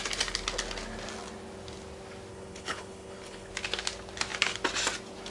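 Paper leaflets and a warranty card being handled and leafed through: crisp rustles and light ticks in small clusters, the sharpest one near the end, over a faint steady hum.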